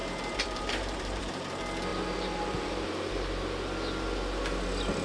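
Engine of a truck-mounted drilling rig running steadily at a low hum, with a few light clicks and knocks from the work.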